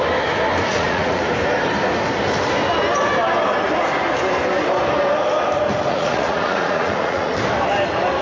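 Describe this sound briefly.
Futsal ball being kicked and bouncing on a hard indoor court, with players and spectators shouting, echoing in a large sports hall.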